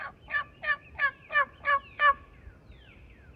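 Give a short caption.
Wild turkey calling.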